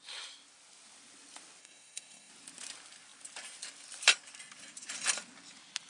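Wood fire crackling and hissing in a campfire stand, with scattered sharp pops. The loudest pop comes about two-thirds of the way through.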